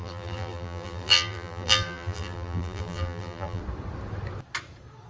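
A hand mixes pigeon pieces in a wet yogurt marinade in a steel bowl, with light clinks against the metal about a second and two seconds in and a sharp tap near the end. A low steady hum underneath stops shortly before the end.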